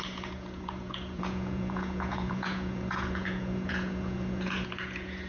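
Fingernails picking and prying at a sealed plastic toy capsule, giving faint, irregular small clicks and taps.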